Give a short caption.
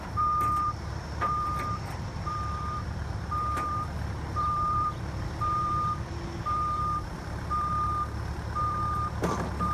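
Cat 305E2 mini excavator's diesel engine running, with a backup alarm beeping at an even pace over it throughout.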